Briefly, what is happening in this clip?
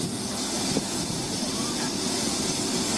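BR Standard Class 2 2-6-0 steam locomotive running in slowly: a steady low running noise with a hiss of steam, broken by a few short knocks.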